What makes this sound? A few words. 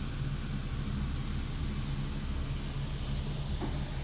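background noise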